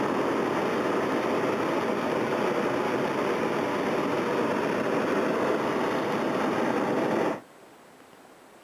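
Hot air balloon's propane burner firing in one loud, steady blast of about eight seconds, starting and cutting off abruptly.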